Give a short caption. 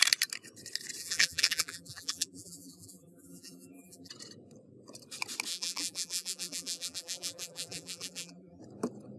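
A small brush scrubbing a wet, grimy plastic radio casing.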